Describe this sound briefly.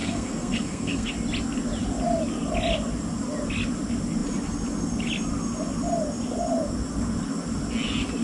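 Steady high-pitched insect trilling with scattered short bird calls throughout, some shrill and some lower, over a low steady hum.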